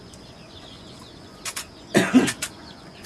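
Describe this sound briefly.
A knife slicing through pieces of raw pumpkin, with short, sharp, irregular cuts and snaps as the rind and flesh give way.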